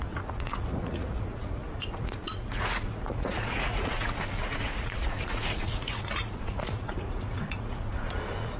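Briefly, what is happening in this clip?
Close-miked eating sounds: chewing and small mouth clicks, with a fork clicking and scraping against a ceramic plate, over a steady low hum.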